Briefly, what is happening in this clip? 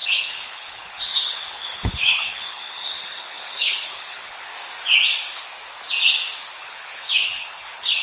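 Summer woodland animal sounds.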